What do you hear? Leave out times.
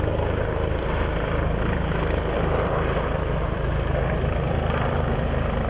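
Helicopter hovering close by.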